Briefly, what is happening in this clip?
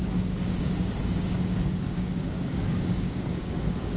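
Cabin noise inside a Boeing 737-700 on approach: the CFM56-7B turbofans' steady drone with a strong low hum and a faint high whine, over rushing airflow.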